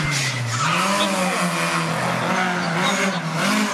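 Rally car engine revving hard: its pitch dips briefly about half a second in, then climbs again and holds high as the car accelerates.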